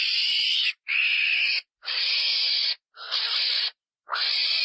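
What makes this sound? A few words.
animal call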